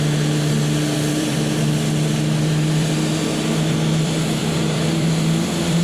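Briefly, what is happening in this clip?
Airbus A320neo jet engines running at low power.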